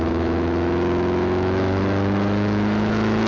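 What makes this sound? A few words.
car engine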